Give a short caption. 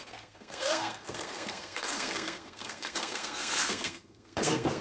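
Cardboard retail box being handled and opened.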